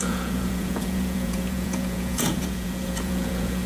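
Small clicks from handling a potentiometer and its wiring inside a metal power-feed control box: a faint click just after the start and a sharper click about two and a half seconds in, over a steady low hum.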